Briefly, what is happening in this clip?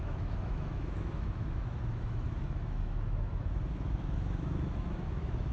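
Road traffic on a busy city street: a steady rumble of cars and motorbikes going by.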